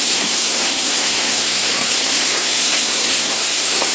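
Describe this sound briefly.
Small waterfall pouring onto rocks close by: a steady, even rush of falling water.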